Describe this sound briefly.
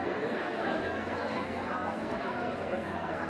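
Crowd chatter: many overlapping voices at a steady level, heard across a large hall.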